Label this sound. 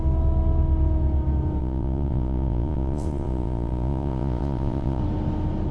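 bus engine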